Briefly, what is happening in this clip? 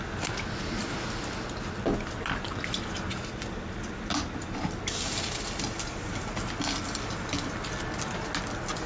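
Metal tongs clicking and clanking against a smoker's wire rack and a plate as raw chicken is lifted onto the grate.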